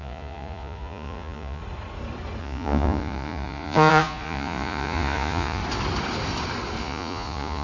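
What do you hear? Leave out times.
Mitsubishi Fuso heavy carrier truck's diesel engine running as it pulls away and turns.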